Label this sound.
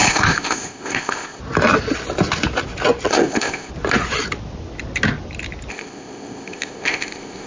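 blister pack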